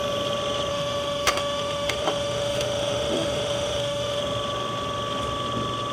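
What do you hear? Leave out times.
RH7-1384 brushless DC (BLDC) outer-rotor motor spinning at steady speed with a steady whine.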